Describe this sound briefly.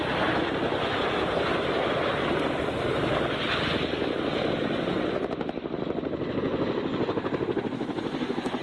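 Boeing Chinook HC6 tandem-rotor helicopter flying a close, low display pass, its two rotors giving a fast, continuous chopping beat.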